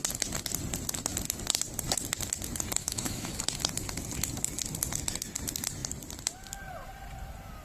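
Dry-brush bonfire crackling, with many sharp pops. The crackling stops about six seconds in, and a short pitched call that rises then falls follows near the end.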